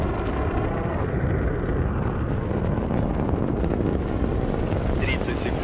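Soyuz rocket's first- and second-stage engines firing during ascent, a steady, dense rumbling noise heaviest in the low end, heard over the launch broadcast.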